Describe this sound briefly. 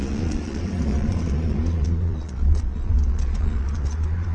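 Car engine and road noise heard from inside a moving car's cabin: a steady low rumble.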